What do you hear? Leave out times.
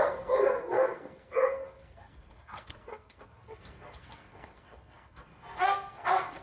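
Dog barking repeatedly.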